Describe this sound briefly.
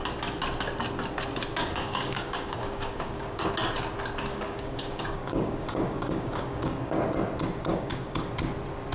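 Cleaver chopping green onions on a wooden cutting board: a run of light, quick taps.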